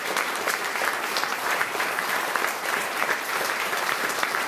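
Audience applauding steadily: many hands clapping at once, with no let-up.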